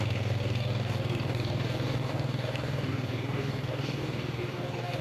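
A motor vehicle's engine idling steadily, slowly getting quieter.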